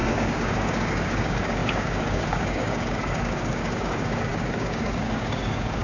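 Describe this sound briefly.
Heavy diesel engines of a big farm tractor and an articulated lorry running steadily.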